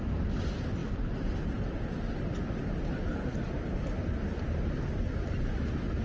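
Steady low rumble of city street traffic, with a few faint ticks over it.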